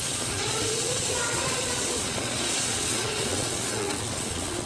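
A puri deep-frying and puffing up in hot oil in a kadai, the oil sizzling steadily.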